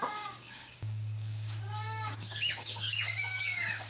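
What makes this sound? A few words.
chicken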